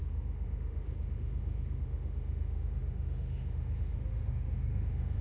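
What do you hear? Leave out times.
Low, steady rumble of an approaching Union Pacific freight train's diesel-electric locomotives, coming in on dynamic brakes, growing slowly louder.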